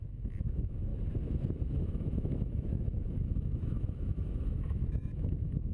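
Airflow buffeting the camera microphone on a paraglider in flight, a loud, steady low rumble. Just after the start, a last short sliding beep from the flight variometer ends its rhythmic beeping.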